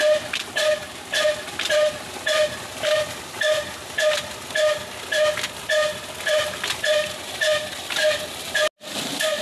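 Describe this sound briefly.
Old black Insaf Daska single-cylinder diesel engine running a tube well pump at slow speed.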